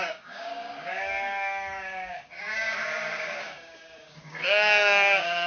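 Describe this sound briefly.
An animal's drawn-out, wavering cries.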